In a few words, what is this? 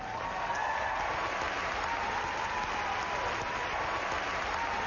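applause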